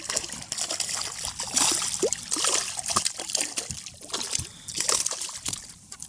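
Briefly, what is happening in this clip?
Water splashing and sloshing as a hooked speckled trout thrashes at the surface while it is landed by hand.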